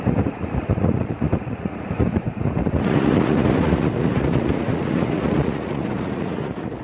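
Wind buffeting a microphone mounted outside a moving pickup truck, with road noise from the drive. The sound changes a little after two and a half seconds in and fades out at the end.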